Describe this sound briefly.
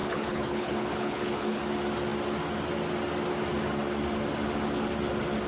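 Steady machine hum: an even drone with a few constant low tones over a hiss, like a fan or air-handling unit running.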